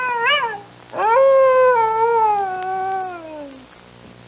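Red fox calling: a short wavering cry, then about a second in a long cry that slowly falls in pitch. The sound cuts off suddenly near the end.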